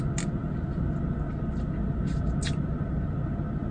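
Steady low hum inside a car's cabin, with a few faint clicks as iced coffee is sipped through a straw.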